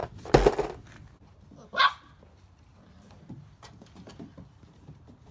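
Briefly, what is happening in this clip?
Briard puppies barking.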